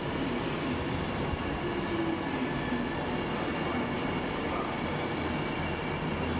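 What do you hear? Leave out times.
Avanti West Coast Class 390 Pendolino electric train running past along the platform.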